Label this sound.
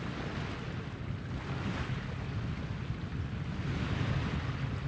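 sea waves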